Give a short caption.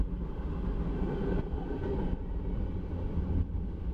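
Freight cars rolling past on steel wheels: a steady low rumble and rattle from wheels on rail, with an occasional faint knock.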